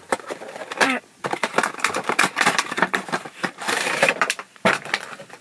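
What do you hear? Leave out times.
Funko Pop cardboard box and its plastic insert being opened by hand: crackling and rustling with many quick clicks and taps.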